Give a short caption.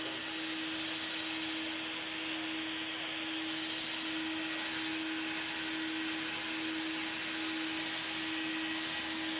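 Electric air blower running steadily with a constant hum, pushing air through a hose into the pontoons of an inflatable boat lift.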